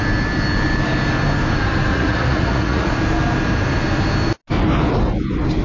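Steady mechanical drone with a low rumble and a few faint steady tones, cut off suddenly about four and a half seconds in. It is followed by a different, more open background hum with a single sharp knock.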